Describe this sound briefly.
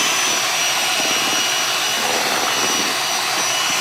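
Electric hand mixer running steadily with its beaters in cake batter.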